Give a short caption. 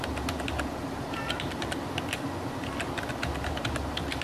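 Computer keyboard typing: a few dozen sharp keystroke clicks in short runs with brief pauses between them.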